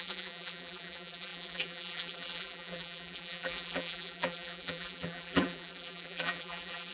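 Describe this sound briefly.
Shredded potato hash browns with onion and sweet peppers sizzling in a Copper Chef square pan, nearly done frying. A slotted spatula stirs and turns them, scraping and knocking on the pan now and then.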